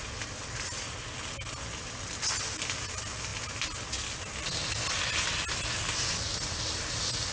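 Pieces of Australian salmon sizzling as they go one by one into hot oil in a stainless steel wok, the frying hiss growing louder as more pieces are added, with a few small clicks.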